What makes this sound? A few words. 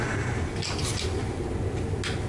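toy train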